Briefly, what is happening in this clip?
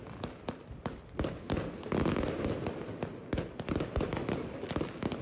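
Massed fireworks going off at once.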